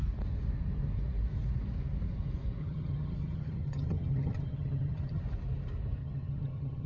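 Steady low rumble of engine and road noise heard from inside the cabin of a Suzuki Ignis hatchback, with one short knock about three and a half seconds in.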